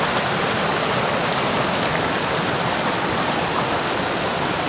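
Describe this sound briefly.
Forest stream swollen with rainwater, rushing in flood with a steady, even roar of water.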